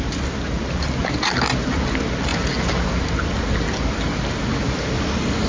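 Steady low rumble of nearby road traffic, with a quick cluster of short clicks about a second in.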